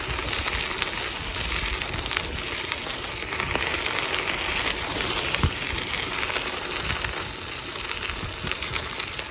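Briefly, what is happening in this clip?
Bicycle tyres rolling over a gravel road, a steady crackling hiss.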